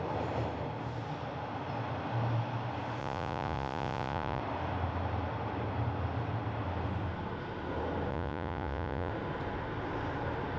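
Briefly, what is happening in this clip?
Toronto Rocket subway train pulling out of a station.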